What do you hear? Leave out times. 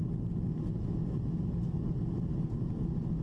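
Steady low drone inside the cabin of a Boeing 777-300ER in climb: its GE90-115B turbofans and the air rushing past the fuselage.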